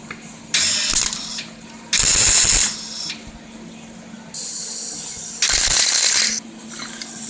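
MIG welder striking three short welds, each a loud crackling sizzle under a second long, with a low steady hum between them. The weld is tacking metal onto a bearing race seized in the gearbox case, so that a slide hammer can pull the race out.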